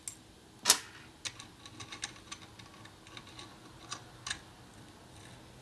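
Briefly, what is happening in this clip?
Light clinks and taps of aluminium rocker-box parts and hand tools on a steel bench.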